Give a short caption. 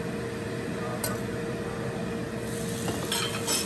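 Metal ladle and utensils clinking against a stainless steel stock pot and bowl as sliced beef tendon is tipped into the broth.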